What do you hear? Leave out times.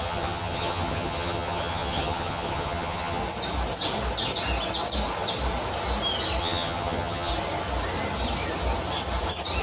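Garden birds chirping.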